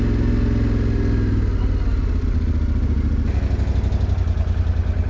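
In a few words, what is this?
motorcycle engine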